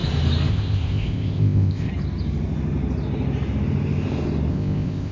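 A motor vehicle's engine running close by in street traffic: a low, steady rumble that grows a little louder about four seconds in, then eases off near the end.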